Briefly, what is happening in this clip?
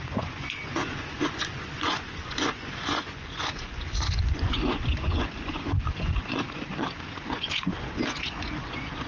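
Close crunching and chewing of raw bitter melon (ampalaya), with many sharp, crisp crunches heard right at a clip-on lapel mic.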